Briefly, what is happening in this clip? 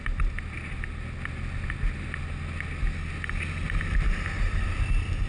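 Motorcycle ride heard from a bike-mounted camera: a steady low engine hum under wind rushing over the microphone, with frequent short clicks and knocks as the bike goes over a rough, potholed dirt road.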